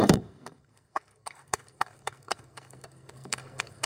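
Sticky homemade borax slime being squeezed and kneaded by hand: a short loud squelch at the start, then a string of small sharp clicks and pops, about three or four a second.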